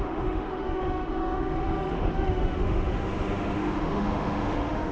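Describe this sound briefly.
Electric bike motor whining steadily as the bike rides along, its pitch sinking slowly, over a low rumble of wind on the microphone. A few light clicks come through.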